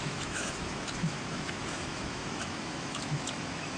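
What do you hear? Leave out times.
Close-up eating sounds.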